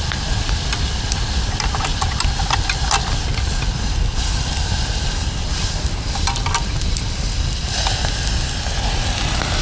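Wood campfire burning with a hiss and scattered sharp crackles and pops, most of them about one and a half to three and a half seconds in and again around six and a half seconds in, over a low steady rumble.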